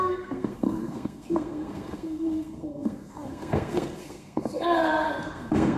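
A child's voice humming and vocalising without clear words, over taps and knocks from a cardboard toy box being handled and slid open. A single sharp knock just before the end is the loudest sound.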